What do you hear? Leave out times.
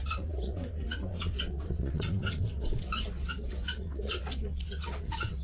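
A flock of helmeted guineafowl and pigeons calling in a crowded coop: many short, sharp calls overlap in a quick, uneven stream, with lower cooing among them. A steady low hum runs underneath.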